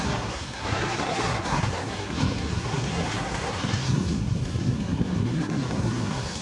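Wind buffeting the microphone of a camera carried by a skier running down a piste: a steady rumbling rush of air.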